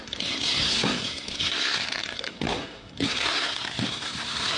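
Fireworks going off: a continuous hiss and crackle of burning stars, with several sharp bangs, the loudest a little before three seconds in.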